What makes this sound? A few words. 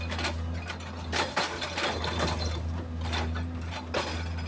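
hydraulic breaker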